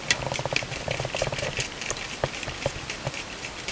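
Thick chocolate brownie batter with chopped nuts being stirred by hand in a bowl: a utensil scraping through the batter and clicking against the bowl, in rapid irregular ticks.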